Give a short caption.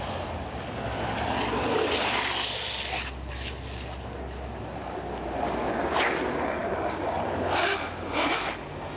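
Longboard wheels rolling and sliding on asphalt: a steady low rumble with several louder scraping hisses from slides.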